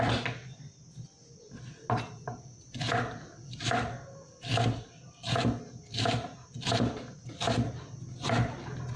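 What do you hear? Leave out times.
Kitchen knife chopping carrot on a wooden cutting board.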